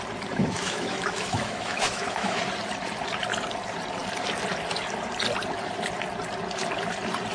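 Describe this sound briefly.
A steady motor hum with water trickling, broken by scattered sharp clicks and crackles.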